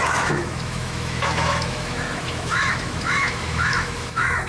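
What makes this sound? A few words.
crow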